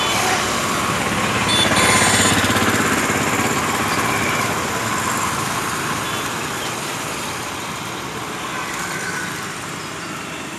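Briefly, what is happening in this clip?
Road traffic passing close by: motorcycles and other vehicles going past one after another.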